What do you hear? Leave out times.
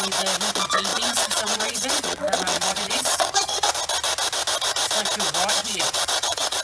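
Spirit box sweeping through radio stations: a steady, rapidly chopped hiss of static.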